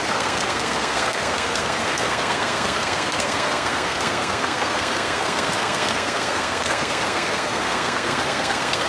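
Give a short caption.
Steady heavy rain: an even, unbroken hiss with scattered sharp drop ticks.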